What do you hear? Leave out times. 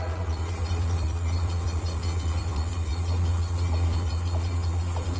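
Union Pacific freight train led by an SD60M diesel locomotive approaching slowly and sounding its multi-note air horn.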